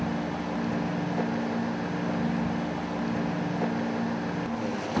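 A steady mechanical hum made of several low steady tones; one of the tones drops out about four and a half seconds in, and a few faint knocks follow near the end.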